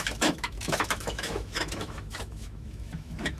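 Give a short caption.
Rock being broken out of a cave wall: a dense run of cracks, knocks and clattering stones.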